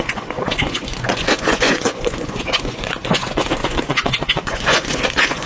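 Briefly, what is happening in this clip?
Close-miked wet eating sounds: chewing, lip smacking and sucking on braised pork trotter, as a rapid, irregular patter of small clicks. Soft tearing of the meat by gloved hands mixes in.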